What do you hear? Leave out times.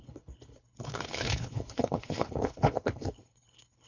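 Deck of tarot cards being shuffled by hand.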